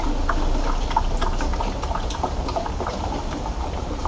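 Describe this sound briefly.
Water poured from a plastic bottle into the water trough of a wet whetstone grinder, trickling and splashing with small irregular drips.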